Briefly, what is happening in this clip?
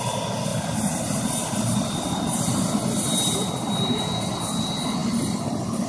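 Helicopter turbine engine spooling up during start: a high whine rising steadily in pitch over a steady rumble, as the main rotor turns slowly.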